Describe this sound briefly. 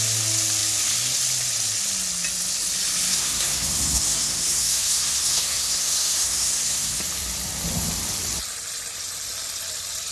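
Coated chicken pieces deep-frying in a pot of hot oil, sizzling steadily, with a few low thumps.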